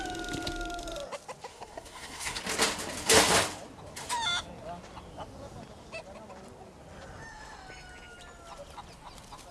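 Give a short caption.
Rooster crowing.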